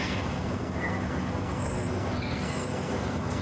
Les Jardins de Carthage - Sidi Daoud, Tunis, Tunisie - Morning birds
birds, dog, rooster
Tunisia